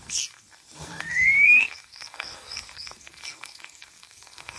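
Flock of sheep moving over grass, with scattered soft hoof steps and rustling. About a second in comes a rising whistle, the loudest sound, followed at once by a quick run of five short high chirps.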